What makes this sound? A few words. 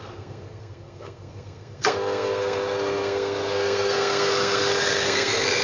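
angle grinder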